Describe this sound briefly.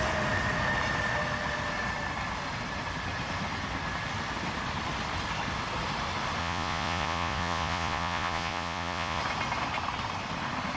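An EH500 electric locomotive hauling a container freight train past.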